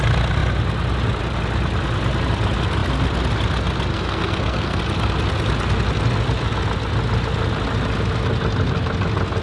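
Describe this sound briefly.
Zetor diesel tractor engines running at low revs close by as the tractors move slowly past in line.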